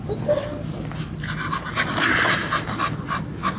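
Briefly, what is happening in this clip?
Black-and-white puppy moving about on its metal chain, with light clinks and scuffs.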